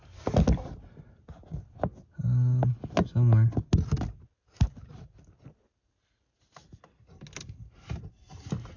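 Scattered handling knocks and clicks, the loudest about half a second in, from a phone being moved around and bumping parts under a truck's dash. A short spoken word comes in the middle.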